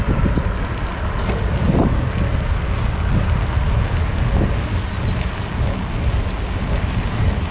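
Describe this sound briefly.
Wind buffeting the microphone of a camera riding on a moving bicycle.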